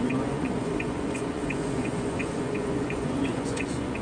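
Steady hum of a moving vehicle heard from inside, with a light, regular ticking about three times a second.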